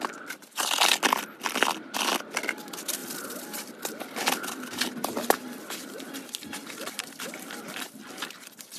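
Gloved hands digging through and mixing moist compost with fertiliser powder in a flexible plastic tub. It makes a gritty crunching and rustling, loudest about a second or two in, then continuing in lighter scrapes.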